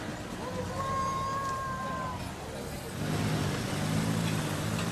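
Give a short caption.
City street traffic.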